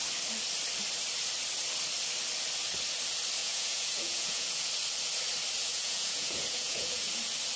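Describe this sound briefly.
Nimki dough pieces deep-frying in hot oil in a wok, a steady sizzle.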